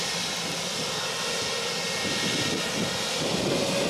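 Boeing 717's twin rear-mounted Rolls-Royce BR715 turbofan engines running on the runway, a steady jet hiss with a faint whine that grows a little louder near the end.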